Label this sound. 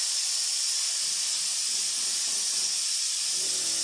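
spray gun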